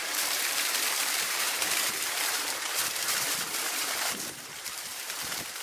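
Small geyser spouting and splashing water that runs down the face of a mineral mound: a steady rushing hiss, somewhat quieter from about four and a half seconds in.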